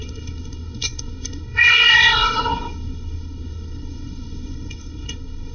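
Domestic cat meowing once: a single long call about two seconds in, dipping slightly in pitch as it ends. Under it, a steady low hum and a few light clicks as an egg is cracked into a glass bowl.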